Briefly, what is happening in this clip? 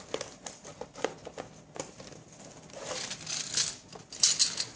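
The cardboard box of a plastic building-brick set is torn open by hand and its bagged parts are tipped out.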